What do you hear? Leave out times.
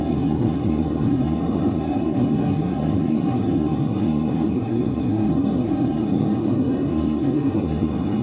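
Boeing 737-800's CFM56 turbofan engines heard from inside the cabin during the climb: a steady drone of several fixed tones over a rushing noise.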